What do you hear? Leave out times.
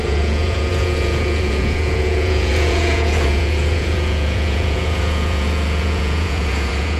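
Heavy engine of site machinery running steadily with a deep hum.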